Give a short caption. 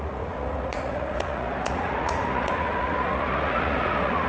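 Air-conditioner remote control buttons clicking.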